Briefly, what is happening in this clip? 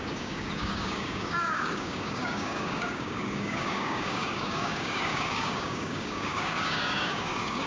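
A mixed flock of geese (swan geese, greylag geese, bean geese and cackling geese) giving short honks and calls on and off, several at a time, with a few louder calls standing out.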